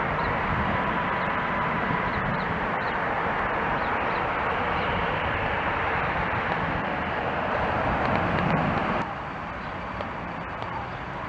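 Bombardier Talent 2 electric multiple unit (DB class 442) pulling out of the station, its running noise building steadily toward a peak. It cuts off suddenly about nine seconds in, giving way to quieter station background noise.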